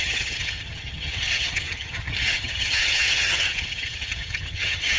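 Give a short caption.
Skiing downhill on snow.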